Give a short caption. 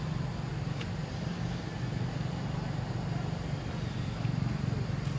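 Steady low hum of an engine running in the background, over a faint even hiss, with no change throughout.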